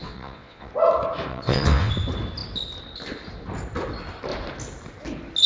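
Basketball game in a gym: the ball bouncing on the floor and sneakers squeaking in short high chirps, the loudest squeak near the end.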